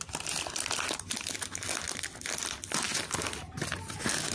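Plastic packaging of a hotcake mix crinkling and crackling irregularly as it is handled and opened by hand.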